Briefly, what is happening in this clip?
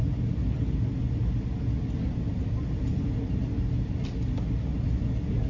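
Steady low rumble of a large metal building's ventilation, with a few faint clicks.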